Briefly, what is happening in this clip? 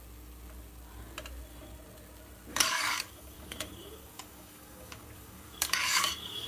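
A bread slice frying in shallow oil in a pan, with five short bursts of sizzling as a steel spatula flips it back into the hot oil, and light taps of the spatula on the pan between them.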